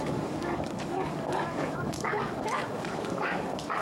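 Indistinct voices in short, broken snatches, with a few sharp clicks, the loudest near the end.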